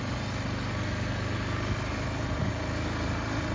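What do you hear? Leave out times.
Quad bike engine running steadily under load as it tows a chain harrow over loose soil.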